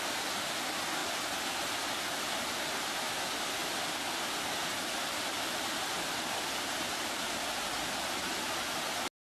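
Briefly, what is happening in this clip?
Small waterfall cascading over rocks.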